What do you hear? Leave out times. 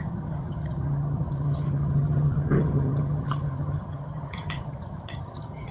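A person eating spaghetti close to the microphone.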